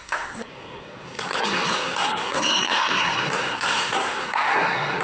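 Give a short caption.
Table tennis rallies: the ball clicking off rackets and bouncing on the table in quick exchanges, point after point.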